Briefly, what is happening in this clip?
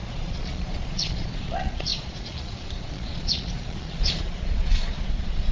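Bird chirping.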